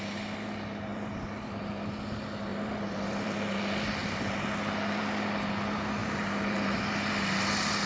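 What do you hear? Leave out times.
Case IH Magnum 335 tractor's diesel engine running steadily under load as it pulls a reversible plough.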